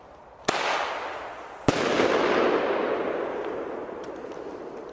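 A 1999 flower cascade firework: two sharp bangs about a second apart, the second louder, each followed by a long hiss that slowly fades.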